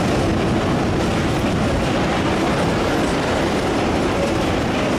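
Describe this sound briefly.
Freight train's wagons rolling past, their steel wheels running over the track in a loud, steady rumble.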